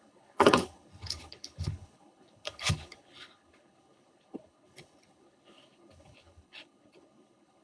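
Handling noises as card boxes and their packaging are picked up and worked off-camera: a few sharp crackling rustles with dull knocks in the first three seconds, the loudest about a second in and near three seconds in, then lighter scattered ticks.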